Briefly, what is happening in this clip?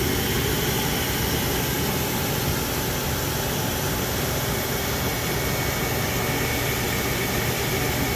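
Mr. Heater Big Maxx garage furnace's fan running.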